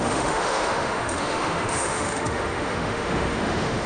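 Ocean surf rushing and washing in, a steady noise that swells briefly near the start.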